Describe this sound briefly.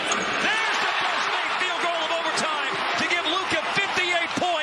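Basketball arena crowd noise during live play, with a ball being dribbled on the hardwood court.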